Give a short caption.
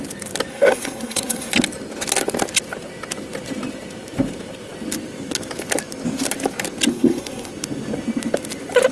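Scattered light clicks and taps from handling a roll of foam double-sided tape and a small aluminium water block over an opened laptop's plastic base.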